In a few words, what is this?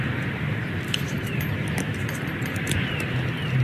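grafting knife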